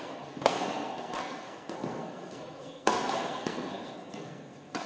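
Badminton rackets striking a shuttlecock in a fast doubles rally: several sharp smacks roughly a second apart, each trailing off in a long echo in the large hall.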